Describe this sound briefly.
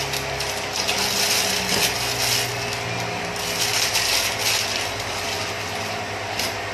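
Packaging being handled: irregular rustles and small clicks over a steady low electrical hum.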